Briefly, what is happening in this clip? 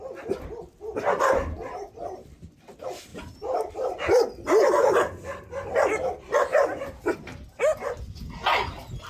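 Several dogs barking and yipping in short, scattered barks while they play and tussle.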